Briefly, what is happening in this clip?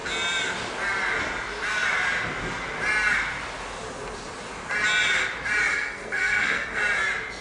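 Rooks at a rookery cawing, many harsh calls overlapping.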